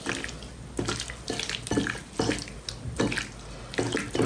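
A hand squishing raw chicken pieces through a wet soy sauce and vinegar marinade in a ceramic bowl: soft, irregular wet squelches.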